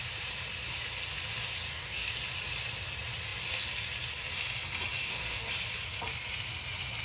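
Chicken pieces searing in hot oil in a wok, a steady sizzle, with a spatula now and then scraping and knocking on the wok as the pieces are turned.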